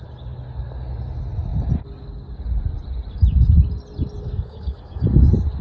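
Outdoor ambience: wind rumbling on the microphone in gusts, loudest about three and five seconds in. Small birds chirp high throughout, over a faint steady insect trill.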